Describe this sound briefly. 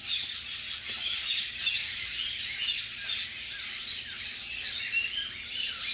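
Many caged birds chirping and chattering together: a dense, unbroken chorus of short high chirps with no single call standing out.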